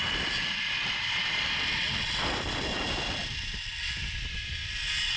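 Wind buffeting the microphone as a rider slides along a zip-line cable. Over it, the trolley's pulleys running on the steel cable give a steady high whine.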